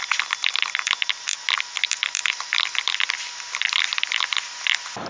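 Computer keyboard being typed on quickly: a fast, irregular run of faint key clicks that stops shortly before the end.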